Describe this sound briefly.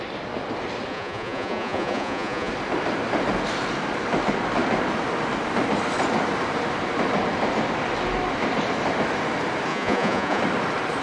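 Doctor Yellow, the 923-series Shinkansen track-inspection train, passing on an elevated line.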